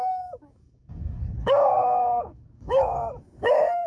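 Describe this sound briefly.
Beagle baying.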